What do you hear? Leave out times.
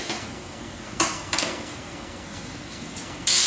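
Steady low hum with a few light clinks.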